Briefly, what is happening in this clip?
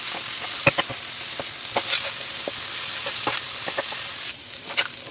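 Sliced onions, bell peppers and mushrooms sizzling on a hot flat griddle, with the clicks and scrapes of a spatula turning them.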